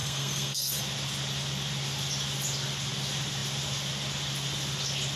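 Steady hum and rush of an electric air cooler's fan. About half a second in there is a single sharp metallic clink from the parakeets pecking at their steel food plate, and a few faint short chirps from Alexandrine parakeets.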